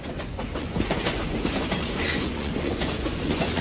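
Running noise of a moving train heard from inside a passenger car: a steady low rumble with irregular clicks and knocks.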